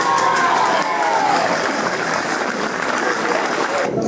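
Audience applauding and cheering as a folk dance ends, with one long falling shout near the start.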